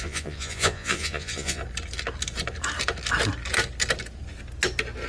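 Small screwdriver turning out a screw from a hard drive enclosure's circuit board: irregular light clicks and ticks of metal on metal and on the board, with a few sharper clicks along the way.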